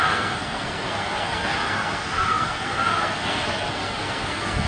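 Airbus A320neo's CFM LEAP-1A jet engines rumbling steadily on its landing roll, with crows cawing several times over it and a couple of low thumps near the end.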